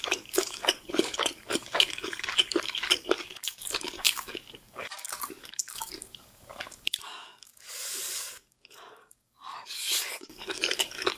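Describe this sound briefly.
Close-miked chewing, with crunchy bites and wet, sticky mouth sounds.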